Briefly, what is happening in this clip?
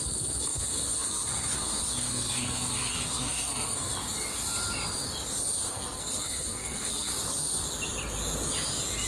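Steady high-pitched drone of insects.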